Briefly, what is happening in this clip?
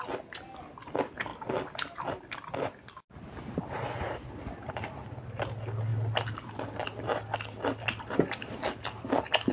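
Close-miked eating sounds: wet chewing, lip smacks and crunching as a man eats rice and chicken curry by hand, with a quick, irregular run of mouth clicks.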